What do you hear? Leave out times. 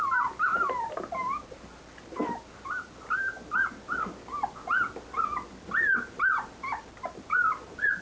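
Standard poodle puppies, about three and a half weeks old, whimpering and squeaking.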